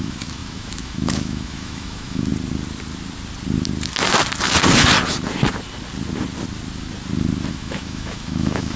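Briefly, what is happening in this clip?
Domestic cat purring steadily while being stroked.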